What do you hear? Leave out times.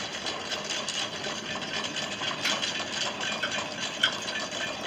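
Chain-towing tug hauling its towing chain up over the bow pulley: a steady mechanical rattle and clatter of chain links.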